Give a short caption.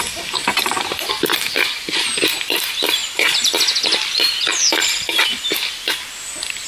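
Black peppercorns and cumin seeds crackling and popping in hot oil in a pan, a quick, irregular run of sharp pops.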